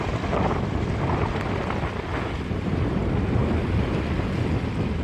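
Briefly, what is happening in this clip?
Wind buffeting the microphone in a steady low rumble, over water rushing and splashing against the hull of a Schock 23 sailboat under sail in choppy water.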